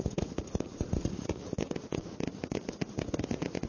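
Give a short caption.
Fireworks shells and ground-fired cakes launching and bursting in rapid succession.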